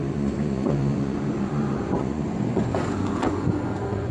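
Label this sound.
running board motor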